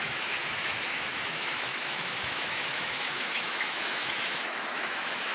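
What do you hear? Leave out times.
Heavy rain falling steadily on the ground and foliage, a dense even hiss.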